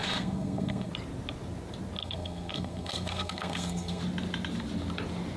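Light clicks and clacks of a .30-calibre PCP air rifle's action being handled while it is reloaded with a single slug. Two sharper clacks come about three and three and a half seconds in.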